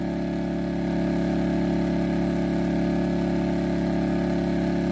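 Heomaito HMT3500iD dual-fuel inverter generator running steadily on propane with eco mode off, under a load of about 1,200 watts from one heater.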